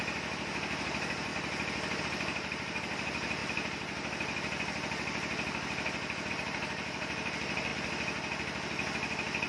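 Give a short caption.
Horizontal log bandsaw mill running steadily as its blade saws through a log of red hardwood, a continuous machine drone with a higher steady whine over it.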